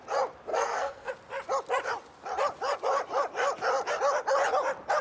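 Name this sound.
dogs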